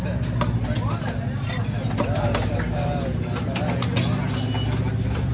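A cleaver chops stingray flesh on a wooden block with several sharp knocks. Under it runs a steady low engine hum, with voices talking in the background.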